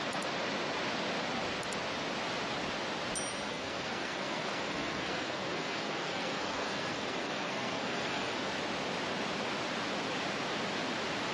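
Steady rush of churning white water in a cruise ship's wake.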